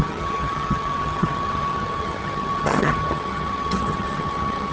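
Steady hum of ventilation with a thin steady tone, broken by a few soft knocks in the first second and a half and a sharper clack about three seconds in as gear is handled on a shooting bench.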